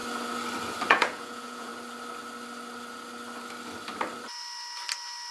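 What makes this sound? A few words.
drill press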